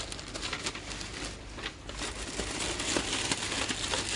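Plastic packaging crinkling and rustling as it is handled: a dense crackle that grows busier about two seconds in.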